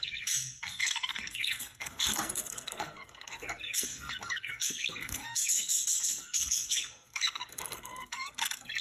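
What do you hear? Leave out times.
A budgerigar pair chattering.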